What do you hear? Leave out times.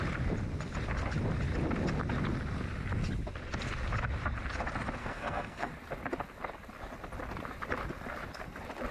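Enduro mountain bike ridden down a rocky trail: wind rushing over the microphone, with tyres on stone and the bike rattling and knocking over rough ground.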